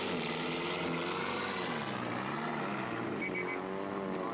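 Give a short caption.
Ford Escort RS Turbo's turbocharged four-cylinder engine running close by, its pitch rising and falling as it is revved.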